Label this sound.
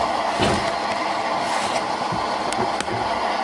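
camera tripod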